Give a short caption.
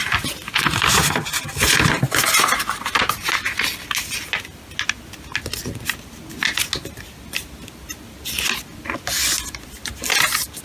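A sheet of wrapping paper being folded by hand: rustling as it is lifted, turned and flattened, with many short, sharp swishes as the creases are pressed down.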